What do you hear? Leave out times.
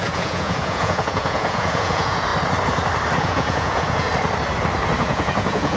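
Indian Railways passenger train passing close by at speed.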